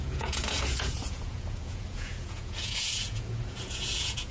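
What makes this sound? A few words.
paper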